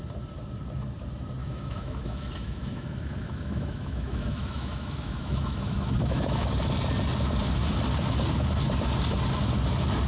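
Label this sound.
wind noise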